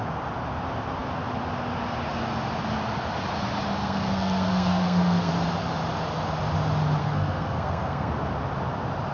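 Steady background traffic noise, with one vehicle passing by. Its low engine note slowly falls in pitch and is loudest about four and a half seconds in.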